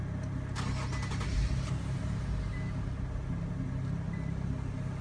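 Infiniti Q50's engine just started by push button and idling steadily, heard from inside the cabin, with a brief rise in noise about a second in. Three faint short beeps sound at even spacing.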